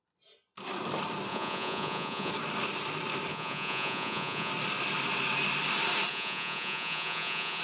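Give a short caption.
Countertop blender puréeing tomatoes, onion and garlic with water.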